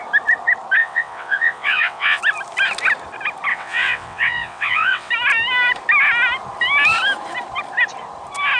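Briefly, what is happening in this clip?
A chorus of animal calls.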